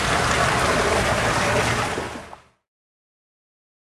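Steady outdoor background hiss, like rain or running water, that fades out about two and a half seconds in to dead silence.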